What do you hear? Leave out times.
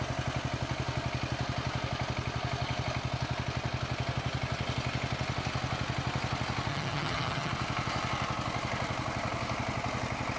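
Kamco 12 hp power tiller's single-cylinder diesel engine running steadily under load as the tiller works through wet paddy mud.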